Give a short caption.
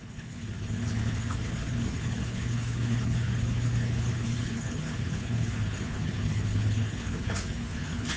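Steady low rumble and hum of a Boeing 787-9's cabin, heard from a window seat while the airliner stands on the apron.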